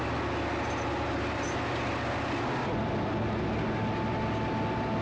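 Coach bus engine running steadily with road noise, heard inside the passenger cabin. The sound shifts about three seconds in, and a steady high whine joins after that.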